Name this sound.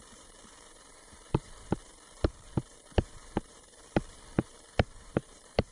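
clicks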